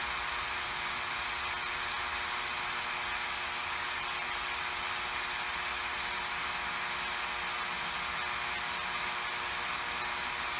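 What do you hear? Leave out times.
A steady buzzing hum made of many stacked tones, unchanging in pitch and level.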